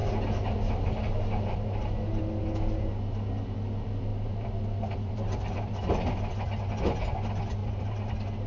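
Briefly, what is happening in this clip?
Ship-to-shore container crane heard from the operator's cab.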